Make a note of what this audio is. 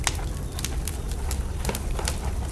wood burning in a fire in Goiânia, Brazil